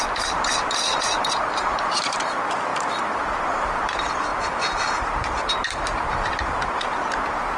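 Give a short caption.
Light clicks and rattles from handling a gas blowback airsoft submachine gun, coming in a few short clusters over a steady background hiss.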